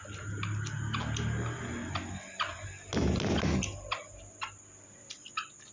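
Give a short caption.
Balut eggshell being cracked and peeled by fingers, giving small sharp clicks of breaking shell.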